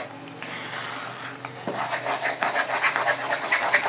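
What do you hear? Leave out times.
Wooden spatula stirring and scraping thick, cooking custard around a saucepan, over a steady low hum.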